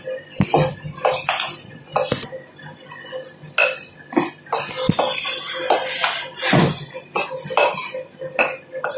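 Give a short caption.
Steel spoon stirring and scraping in a mixing bowl, tossing corn kernels in cornflour and rice flour.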